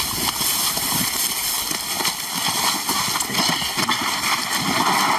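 Footsteps and rustling through dry grass, with irregular knocks and scrapes, as several people carry a sedated lion on a tarp and shift it into a cage; faint voices now and then.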